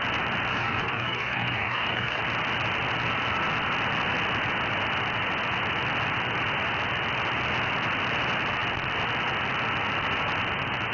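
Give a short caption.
Shortwave radio receiver in AM mode hissing with steady static on a very weak signal, no programme audible. A faint high whistle comes and goes several times.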